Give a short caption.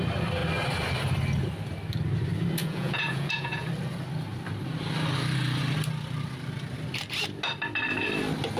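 Cordless impact wrench hammering motorcycle bolts loose in several bursts, with sharp clicks of socket and metal in between.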